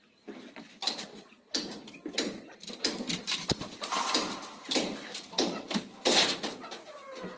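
Chickens being let out of a wooden coop: an irregular run of scuffles, scrapes and knocks on the wood, the sharpest knock about three and a half seconds in.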